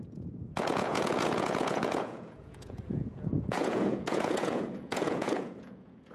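Automatic weapons fire: a burst of about a second and a half, then two shorter bursts about a second apart, and a few single shots near the end.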